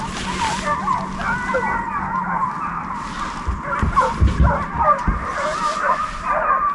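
A pack of hunting hounds baying in the distance, many overlapping calls at once, the sound of dogs out on a chase. A few low bumps come about halfway through.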